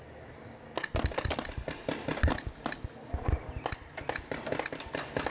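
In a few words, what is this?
paintball marker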